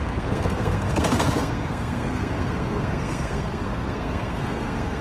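Steady outdoor traffic and wind noise, with a quick rattle of about half a dozen sharp clicks a little over a second in.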